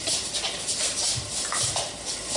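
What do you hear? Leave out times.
A miniature schnauzer and a Havanese puppy play-fighting: short, irregular dog vocalisations mixed with scuffling and scrabbling of paws on a rubber exercise mat.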